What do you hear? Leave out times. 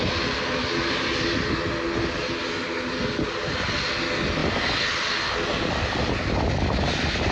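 ATR 72-600 twin-turboprop airliner's engines and propellers running.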